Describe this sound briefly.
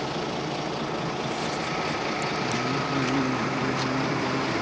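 Street traffic at a junction: a steady hum of idling and slowly passing car engines.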